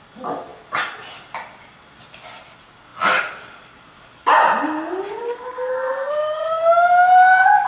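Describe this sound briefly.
Poodle howling: a few short sounds.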